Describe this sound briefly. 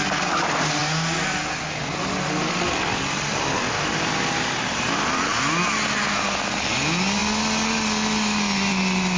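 Chainsaw revving up and down several times.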